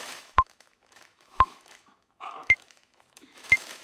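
Crinkling of a Doritos chip bag being handled, broken by four sharp clicks evenly spaced about a second apart.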